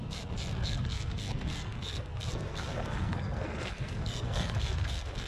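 Fly reel's click-and-pawl ratcheting in even clicks, about four a second, as line is wound in on a hooked rainbow trout; the clicking stops near the end. Under it runs a steady low rush of river water and wind on the microphone.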